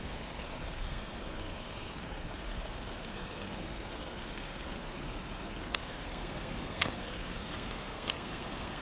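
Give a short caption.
An insect calling: a continuous high-pitched buzz broken by short, irregular pauses.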